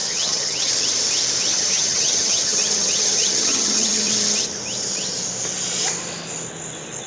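Garden-hose spray nozzle at full pressure, a loud steady hiss of the water jet driving a fidget spinner; it cuts off about four and a half seconds in, leaving a fainter high whir for a couple of seconds.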